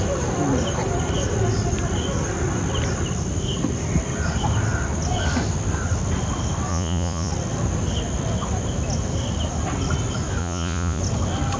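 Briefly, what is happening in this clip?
Outdoor rural ambience: a steady, high-pitched drone of insects, with repeated bird chirps and calls over it.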